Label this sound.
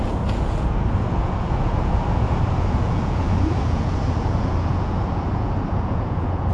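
vehicle engine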